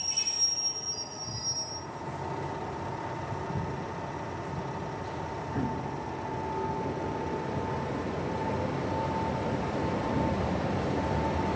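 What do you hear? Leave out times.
Railhead treatment train of tank wagons hauled by Class 73 electro-diesel locomotives running through a station: heavy rumble and clicking of wheels over the rail joints.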